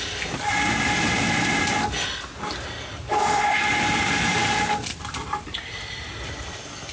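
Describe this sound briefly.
Long, hissing blows through a blowpipe into a wood fire to kindle it, each with a steady whistle-like tone. Three long blows with short pauses for breath between them.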